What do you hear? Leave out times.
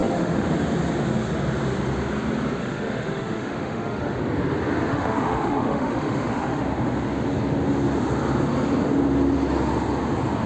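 Heavy traffic on a multi-lane road: tyres hissing on the wet, slushy surface and the engines of passing cars and trucks, as a steady loud noise.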